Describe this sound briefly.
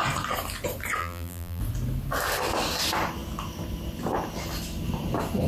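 Pug snuffling and snorting in short, irregular bursts with its nose in a plastic maze puzzle feeder, working the treats out.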